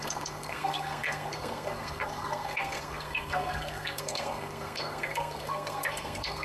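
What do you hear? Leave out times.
Water dripping from cupped hands into a metal basin.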